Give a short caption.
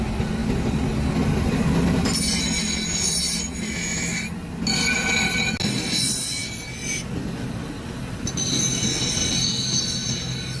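Bench grinder running with a steady hum while cast metal fries-cutter parts are pressed against its wheel, giving repeated bursts of high, squealing grinding as each edge is ground smooth.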